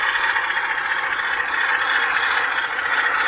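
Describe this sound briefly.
Large-scale garden-railway model railcar running along the track: a steady whirr of its electric motor and gears with wheels rolling on the rails.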